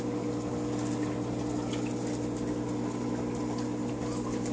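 Steady hum of aquarium equipment made of several fixed tones, with faint scattered ticks over it.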